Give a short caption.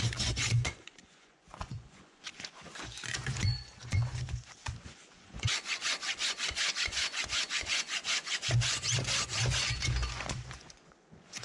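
Hand saw cutting through a log with steady back-and-forth strokes, in three long bouts separated by short pauses.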